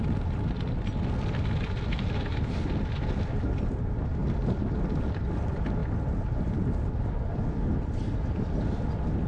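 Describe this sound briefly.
Wind buffeting the microphone of a camera on a moving bicycle: a steady rush, with the rolling noise of the bike's tyres underneath.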